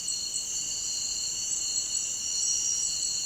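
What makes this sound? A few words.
insects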